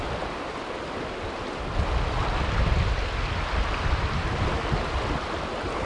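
Steady rush of a shallow, rocky mountain river flowing over cobbles. From about one and a half seconds in, wind rumbles low on the microphone.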